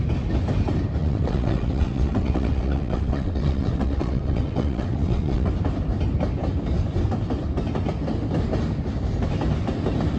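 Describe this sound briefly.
A BNSF double-stack container freight train rolling past close by: a steady rumble with the clickety-clack of steel wheels over the rail joints.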